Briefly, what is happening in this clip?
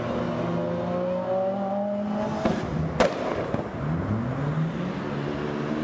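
Rally cars accelerating hard one after another, engines revving up in rising sweeps and dropping at each gear change, with sharp exhaust bangs and pops scattered through.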